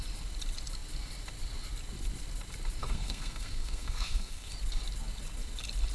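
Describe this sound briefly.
Water lapping against the hull of a small wooden outrigger boat at sea, over a low, uneven wind rumble on the microphone. Light knocks come now and then.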